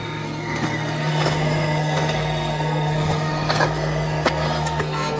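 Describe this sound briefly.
Battery-powered Casdon toy Dyson Ball vacuum switched on, its small electric motor running with a steady buzzing hum.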